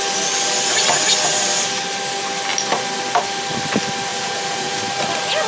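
A hiss lasting about two seconds, then a few light knocks as wood and steel bar clamps are handled, over a faint steady hum.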